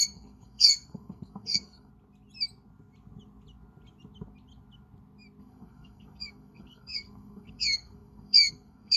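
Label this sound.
quail chick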